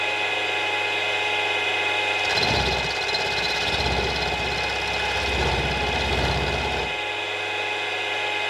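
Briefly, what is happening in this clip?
Milling machine motor and spindle running steadily with a constant whine while an end mill cuts a small flat on a metal shaft; a heavier low rumble comes and goes in several spells as the cutter bites.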